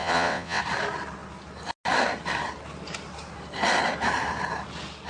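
A person breathing hard in short gasps, one breath every half second to a second, with a louder gasp near the end.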